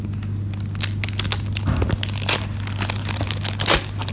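Foil Pokémon booster pack wrapper crinkling and being torn open, a run of crackles with two sharper rips, one near the middle and one about three and a half seconds in.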